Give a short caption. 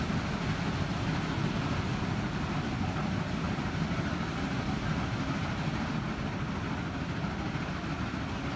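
Shay geared steam locomotive working its train past, with exhaust chuffing and the rumble of the running gear and cars. The sound slowly fades as the locomotive pulls away.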